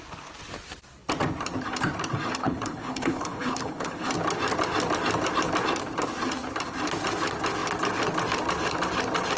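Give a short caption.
Bernina sewing machine stitching a band onto fabric in runs of fast, even stitches.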